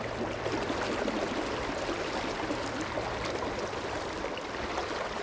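Beaverkill River water running steadily: an even, unbroken rush of stream current.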